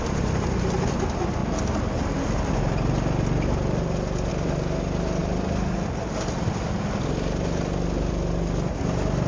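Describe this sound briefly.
Go-kart engine running under the driver, its pitch rising and falling repeatedly as it revs up on the straights and drops back into the corners.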